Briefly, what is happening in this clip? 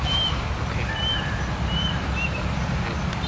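Small bird chirping.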